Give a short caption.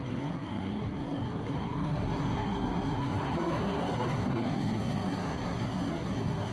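Triumph Speed Triple 1200 RS inline three-cylinder engine under way, heard through wind rush at a helmet microphone.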